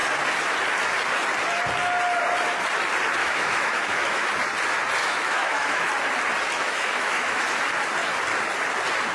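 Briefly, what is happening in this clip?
Audience applauding.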